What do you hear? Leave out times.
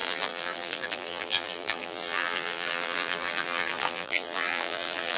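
Eggs frying in hot oil in a pan: a dense crackling sizzle with many small spits and pops.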